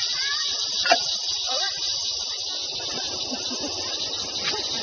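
Steady high-pitched chorus of crickets or similar insects, with two sharp knocks, one just after the start and a louder one about a second in.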